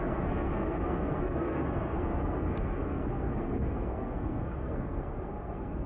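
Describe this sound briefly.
Jet engines of a Boeing 787-9 Dreamliner, a steady rushing roar that slowly fades as the airliner moves away.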